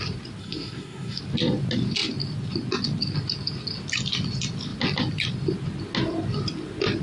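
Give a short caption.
A person chewing and crunching crispy fried fish, with irregular crisp crunches throughout.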